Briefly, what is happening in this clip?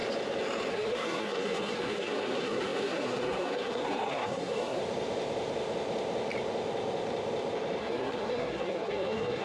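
Cross RC BC8 8x8 RC truck's electric drivetrain whining steadily as it crawls over rough ground under load from a towed trailer.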